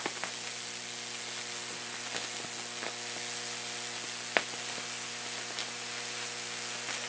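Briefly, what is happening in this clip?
High-voltage supply for a Lichtenberg wood burn humming steadily, over a hiss and scattered sharp crackles as the current burns branching paths through padauk wood.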